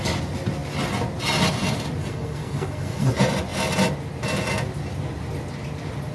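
A few rasping scrapes as the oil pan of a Toyota 2AZ engine is pushed and slid by hand into place against the engine block.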